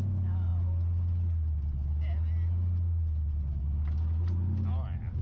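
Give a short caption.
Corvette V8 engine heard from inside the open-roof cabin, pulling at low speed. Its low note rises and falls with the throttle.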